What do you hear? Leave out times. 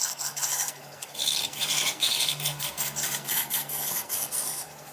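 Wood lathe turning.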